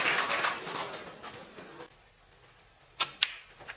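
Audience applause dying away over the first two seconds, then near quiet and three sharp clicks of snooker balls about three seconds in: cue tip on cue ball and ball striking ball.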